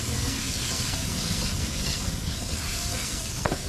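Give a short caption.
Noodles sizzling and bubbling in a wok while a metal ladle stirs them, over a steady low rumble.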